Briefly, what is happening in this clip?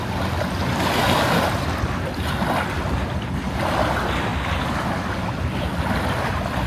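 Small waves lapping and splashing at the lake shore in irregular surges.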